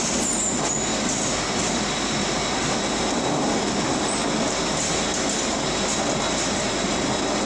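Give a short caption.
Steady machinery noise from winery grape-handling equipment, a forklift tipping a bin of white grapes onto a receiving conveyor.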